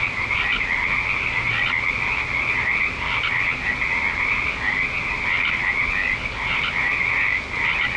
lizzie frogs long
A chorus of frogs at Lower Duck Pond near the Oregon Shakespeare Festival in Ashland Oregon. Recorded with a Zoom H4N in May 2022
chorus, frog, field-recording